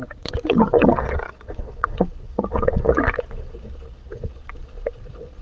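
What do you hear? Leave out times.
Water splashing and sloshing against a plastic Hobie Outback kayak hull, with irregular sharp knocks and clicks, while a fish is brought alongside and handled.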